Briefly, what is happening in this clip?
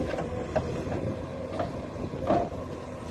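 Komatsu tracked excavator's diesel engine running steadily, with several short knocks and clunks over it.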